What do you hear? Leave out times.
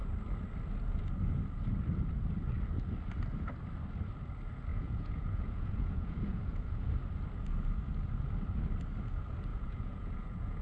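Wind buffeting a handlebar-mounted camera's microphone while cycling, with a steady faint whine underneath.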